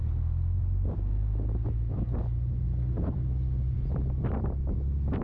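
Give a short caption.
Low engine and exhaust rumble of a car driving slowly, picked up by a camera mounted on its rear, with many short knocks of wind buffeting on the microphone.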